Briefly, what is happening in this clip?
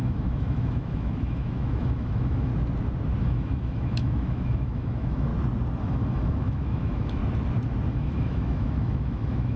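Cabin noise inside an N700S Shinkansen train running at high speed: a steady low rumble with a few faint clicks.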